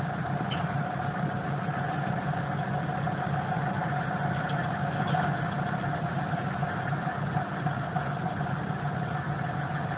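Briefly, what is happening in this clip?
Diesel train standing at the platform with its engine idling: a faint, steady low hum with a constant thin whine over it.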